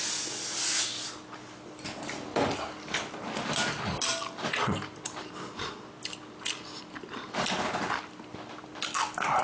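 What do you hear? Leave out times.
Close-miked eating sounds: chewing, lip smacks and wet mouth clicks.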